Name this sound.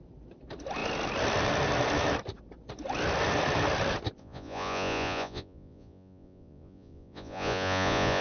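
sewing machine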